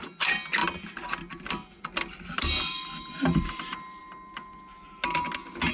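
Small metallic clicks and taps from the circular saw's blade, flange and bolt being handled and fitted by hand. About two and a half seconds in, a sharper clink sets the steel blade ringing briefly.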